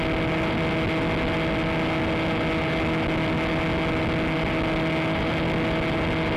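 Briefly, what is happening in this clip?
Electric motor and propeller of a Bixler 2 RC plane running at a steady speed in flight, a constant drone under heavy hiss, loud and distorted as picked up by the onboard FPV audio.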